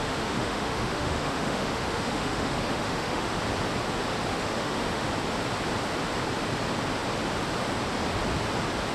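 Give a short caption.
Glacial meltwater stream rushing over rock: a loud, steady rush of water.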